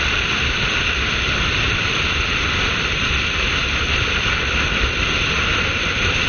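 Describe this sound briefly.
Steady rush of wind and road noise on the microphone of a GoPro mounted outside a car driving at speed, with no change in level.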